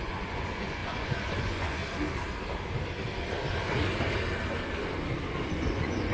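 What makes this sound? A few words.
freight train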